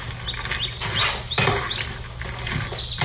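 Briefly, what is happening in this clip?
A metal spoon stirs and scrapes puffed lotus seeds (phool makhana) around a small nonstick pan as they roast, giving irregular clicks and light rattling.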